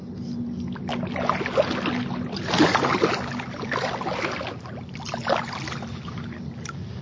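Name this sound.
kayak paddle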